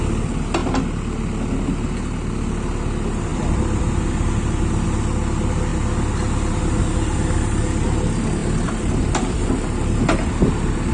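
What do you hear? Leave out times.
JCB 3DX backhoe loader's diesel engine running steadily as it works the loader arm, with a few short sharp clicks.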